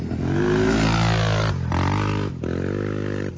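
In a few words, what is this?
dirt bike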